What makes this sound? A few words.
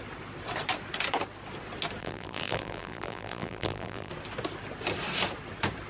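handwork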